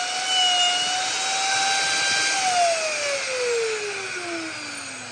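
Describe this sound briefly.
Electric plunge router running with a steady high whine as it cuts a groove into a wooden disc, its pitch wavering slightly under load.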